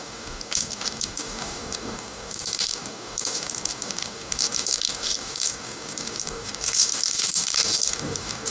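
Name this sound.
plastic film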